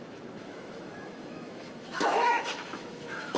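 Tennis ball struck by a racket twice on a clay court with the crowd hushed: once about two seconds in, followed by a short vocal sound, and again near the end.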